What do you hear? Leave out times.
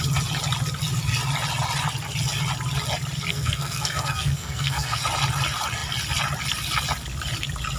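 Water running steadily from a hose and splashing onto the rock and soil of a rock-planted bonsai, with a low steady hum underneath.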